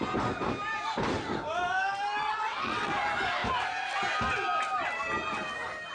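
Spectators shouting and yelling at ringside over a wrestling match. Heavy thuds of wrestlers hitting the ring mat break through, one about half a second in and another past the middle.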